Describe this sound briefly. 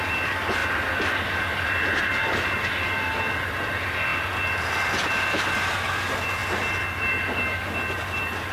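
Amtrak Superliner passenger cars rolling away over the rails, with a steady rumble, scattered wheel clicks and a steady high-pitched squeal from the wheels.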